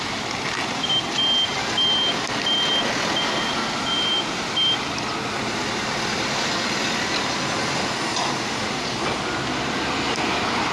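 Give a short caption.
Engines of a cargo crane and heavy machinery running steadily during cargo loading.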